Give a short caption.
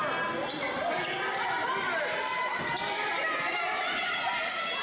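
Basketball game play in a gymnasium: the ball bouncing on the hardwood floor amid shouts and voices of players and spectators, echoing in the hall.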